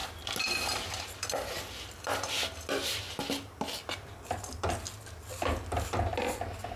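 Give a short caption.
Grated jaggery being scraped out of a bowl into a cooking pan with a spatula: a run of irregular knocks and taps of the spatula on bowl and pan, with scraping between them.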